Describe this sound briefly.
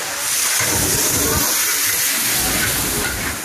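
Char kuey teow sizzling in a large wok as it is stir-fried.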